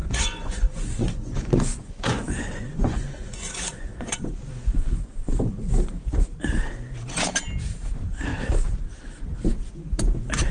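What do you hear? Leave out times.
Steel bricklaying trowel scraping and tapping on concrete blocks and mortar, with a run of irregular sharp taps and scrapes.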